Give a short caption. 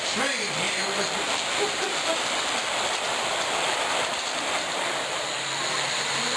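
Steady rumbling hiss of O scale model trains running on the layout's track, under indistinct background voices.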